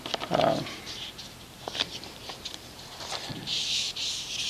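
Light handling clicks and rustles, then, from about three and a half seconds in, a steady high hiss of 2000-grit wet-dry sandpaper on a sponge sanding pad being rubbed over a car's wet hood paint.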